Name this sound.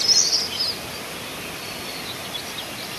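songbird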